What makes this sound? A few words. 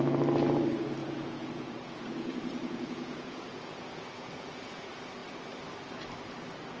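car engine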